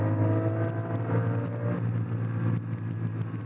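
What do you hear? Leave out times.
Porsche 996 GT3's 3.6-litre flat-six engine heard from inside the cabin, running hard on track.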